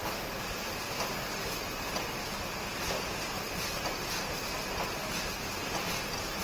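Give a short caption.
Automated factory production-line machines running, a steady dense mechanical clatter of many rapid small clicks.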